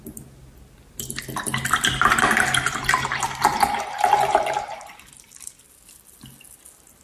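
Juice poured from a carton into a glass tumbler: a splashing pour that starts about one and a half seconds in and lasts about four seconds.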